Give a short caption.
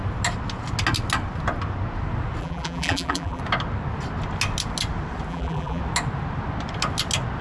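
Hand tools working a bolt on the engine make sharp metallic clicks and clinks, in short irregular clusters of two or three. A steady low hum runs underneath.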